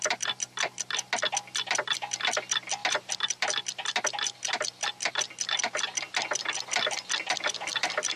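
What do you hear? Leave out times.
A room full of clocks ticking at once: many overlapping ticks and tocks from wall, pendulum and novelty clocks at different rates.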